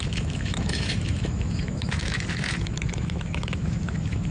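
Kittens crunching dry kibble from a steel bowl: irregular small crunches and clicks, several a second, over a steady low background rumble.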